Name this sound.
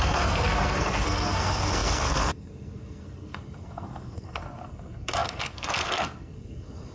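RC toy truck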